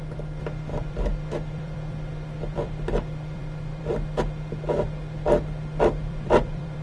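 Short scratching and tapping strokes against the underside of a wooden cabinet as hole positions are marked. They are sparse at first, then come about two a second, and the loudest three fall near the end. A steady low hum runs underneath.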